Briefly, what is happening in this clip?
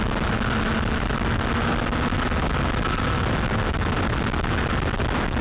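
Very loud, steady wind buffeting on a small keychain camera's microphone on a Honda CBR1000RR at speed. The bike's inline-four engine note sits faintly underneath, drifting slightly in pitch.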